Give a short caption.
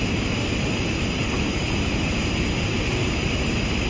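Table saw running with a steady high whine.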